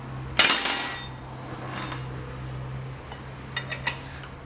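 A metal wrench clinks once against a bare four-cylinder engine block, ringing briefly, about half a second in, while the crankshaft is turned by hand; a few lighter metallic clicks follow near the end.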